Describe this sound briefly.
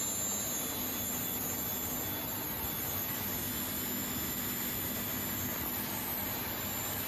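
Polypropylene melt-blown filter cartridge production line running.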